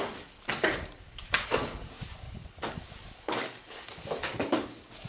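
Footsteps scuffing and crunching across a debris-strewn floor in a derelict building, about three steps every two seconds.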